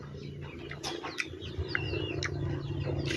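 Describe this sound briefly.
Small birds chirping over the scene, with short clicks and eating sounds from a spoon and plate.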